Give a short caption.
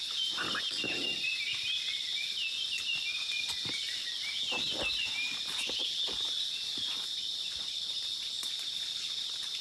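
A steady, high-pitched insect chorus.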